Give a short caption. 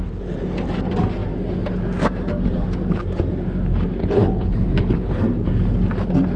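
Steady low hum of the aerial ladder truck's engine running, with irregular knocks and clicks as gloved hands and boots strike the ladder rungs while climbing down.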